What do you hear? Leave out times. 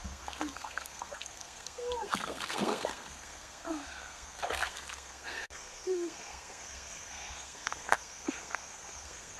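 Shallow stream water splashing and sloshing in short, irregular bursts as hands reach into the stream bed to pick up freshwater mussels, with feet wading. A steady high insect drone runs underneath.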